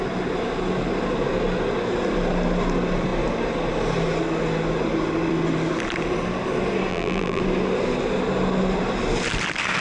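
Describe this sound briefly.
Jet ski engine running steadily at high revs, driving water up the hose to a flyboard, over a wash of rushing water.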